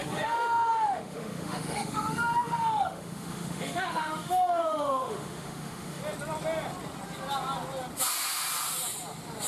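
Heavy truck's diesel engine running with a steady low hum while people call out. About eight seconds in comes a short sharp burst of compressed air from the truck's air brakes, with a second brief hiss near the end.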